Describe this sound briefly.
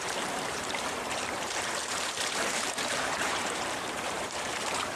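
Wind blowing across the camera's microphone, rumbling in gusts, over a steady rushing noise of wind and waves on open water.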